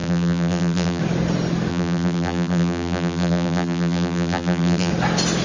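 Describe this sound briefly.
A steady low mechanical hum with scattered clicks and knocks.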